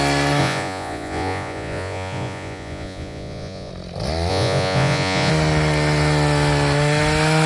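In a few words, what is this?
power sweeper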